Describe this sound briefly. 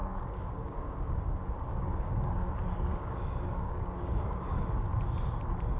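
Wind buffeting the microphone while riding a RadRover 5 fat-tire electric bike.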